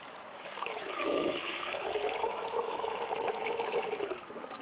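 Watery slurry of ground-up food waste pouring from a plastic watering can into the plastic inlet pipe of a biogas digester, a gurgling gush that starts about a second in and tails off near the end.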